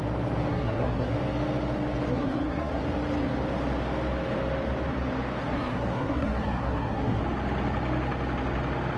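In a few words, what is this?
backup alarm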